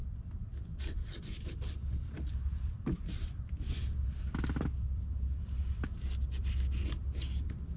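Chef's knife slicing bell peppers on a plastic cutting board: irregular cuts and taps of the blade on the board, with the pieces being moved about by hand, one louder knock about five seconds in. A steady low rumble runs underneath.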